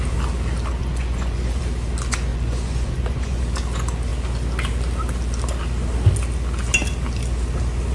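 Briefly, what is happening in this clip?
Two people eating baked fish, potato and broccoli: quiet chewing, with metal forks scraping and tapping on plates, over a steady low hum.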